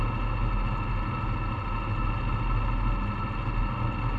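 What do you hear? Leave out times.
Dirt modified race car's V8 engine idling steadily with no revving, heard from inside the open cockpit.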